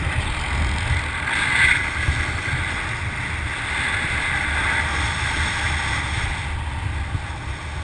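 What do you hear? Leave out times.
Wind rushing over the microphone of a paraglider in flight.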